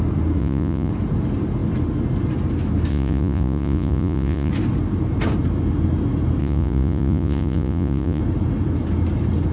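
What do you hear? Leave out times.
Cabin noise of a Boeing 757-200 airliner in descent: a steady low rumble of engines and airflow, with a few faint clicks here and there.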